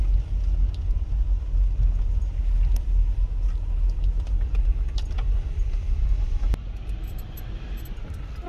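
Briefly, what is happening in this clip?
Low road and engine rumble heard inside a moving car.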